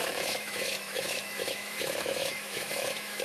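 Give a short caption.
Hamilton Beach electric hand mixer running at a steady speed.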